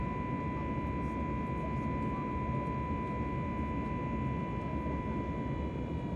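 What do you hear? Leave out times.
Airbus A320neo cabin noise in flight: steady turbofan engine and airflow rumble heard from a window seat near the engine.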